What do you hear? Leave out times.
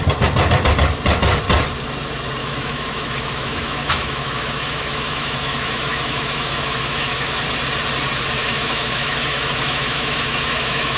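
Biryani cooking in a pot.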